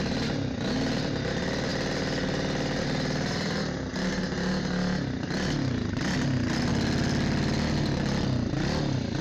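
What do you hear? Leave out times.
A 125 cc pit bike engine, bench-tested out of the bike and clamped in a vise, running loud.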